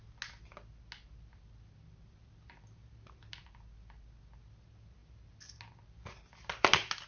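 A few light clicks and taps of small plastic and clay charms being handled over a glass dish, then a louder burst of crackling rustle near the end as a plastic packet of charms is handled.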